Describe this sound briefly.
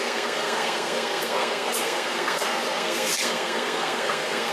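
Several small sharp metallic clicks from piston rings and ring-installation pliers being worked onto a Cummins diesel piston.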